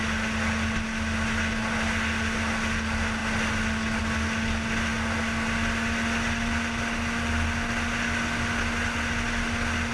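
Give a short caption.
Suzuki GSX-R1000's inline-four engine running at a steady speed while the bike cruises, with steady wind noise over the helmet microphone.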